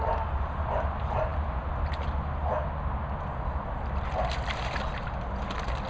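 Labrador puppy splashing about in a shallow paddling pool, pawing and nosing through the water after a rubber ring toy: repeated small splashes and sloshing.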